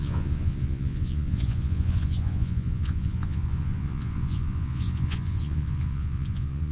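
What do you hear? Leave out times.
Wind rumbling on the microphone, with scattered small clicks and cracks of grilled shrimp and clam shells being picked apart and peeled by hand.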